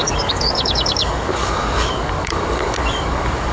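Small songbirds singing over a faint steady outdoor background. A quick trill of about five repeated high notes comes about a second in, with single chirps after it. Two sharp clicks sound close together around two and a half seconds in.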